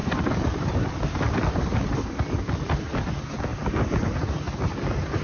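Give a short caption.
Wind buffeting the microphone aboard a Kevlacat 2800 power catamaran under way, over the steady rush of water along the hull and the low drone of its engines.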